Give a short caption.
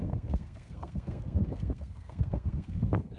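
A crew of dragon boat paddlers stroking through the water, heard as rhythmic surges, with wind buffeting the microphone.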